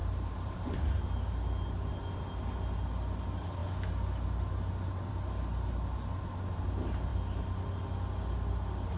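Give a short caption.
Train running noise heard from inside the passenger car as it pulls away from a station.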